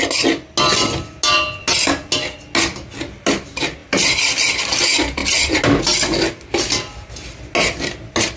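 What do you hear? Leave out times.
A spoon stirring dry-roasting semolina in a stainless steel pot: repeated gritty scrapes against the pot, in uneven strokes with short pauses between them.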